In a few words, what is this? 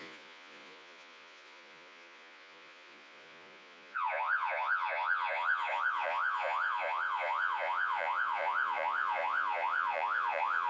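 siren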